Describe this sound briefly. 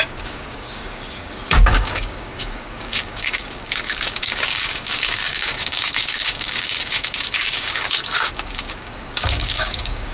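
Handling sounds at a wooden table.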